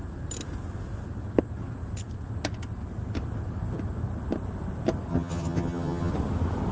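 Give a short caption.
Socket wrench with an extension loosening the 10 mm seat nuts on a scooter frame.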